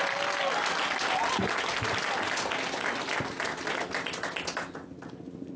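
Audience applauding, the clapping thinning out and dying away about five seconds in.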